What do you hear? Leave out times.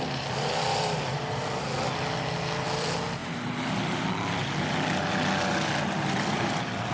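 Several demolition derby cars and pickups racing on a dirt track, their engines overlapping and revving up and down in a steady loud roar.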